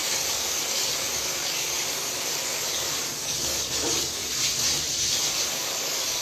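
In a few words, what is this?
hiss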